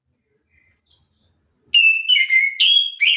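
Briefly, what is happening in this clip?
Chestnut-capped thrush (anis kembang) singing loud, clear whistled phrases in two bursts. There is a short two-note phrase.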